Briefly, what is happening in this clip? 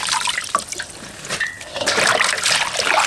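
Hands washing leafy greens and onions in a stainless steel basin of water: splashing and swishing in bursts, with a few sharp knocks.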